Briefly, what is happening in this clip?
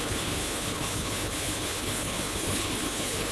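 Whiteboard eraser wiping marker writing off a whiteboard, rubbing in quick, even back-and-forth strokes.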